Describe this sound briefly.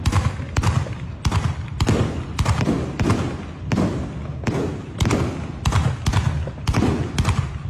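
Aerial fireworks firing in a rapid barrage.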